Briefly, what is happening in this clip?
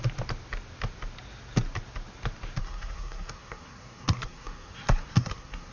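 Typing on a computer keyboard: irregular keystrokes with short pauses, a few keys struck harder than the rest.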